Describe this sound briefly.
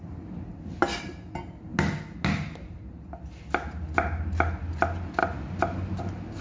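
Cleaver slicing Japanese cucumber on a thick wooden chopping block.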